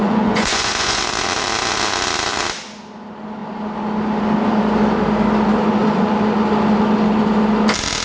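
MIG welder laying tack welds of a steel bracket onto a steel car frame rail: arc crackle and sizzle, sharpest from about a half to two and a half seconds in and again near the end, over a steady low hum.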